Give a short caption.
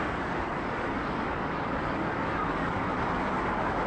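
Steady city traffic noise: cars running along the road, a continuous even rumble with no single vehicle standing out.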